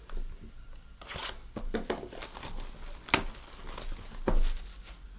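Cellophane shrink wrap being torn and crinkled off a trading-card hobby box. The crackling builds about a second in, with a couple of sharp snaps, the loudest near the end.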